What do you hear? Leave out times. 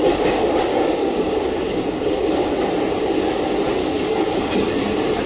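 ICF passenger coach running along the track, heard on board: a steady rumble with wheels clattering over the rail joints.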